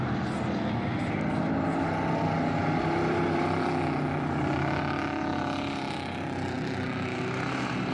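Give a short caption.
Dirt-track race trucks' engines running hard as the pack laps the oval, their pitch rising and falling as they go through the turns and down the straights.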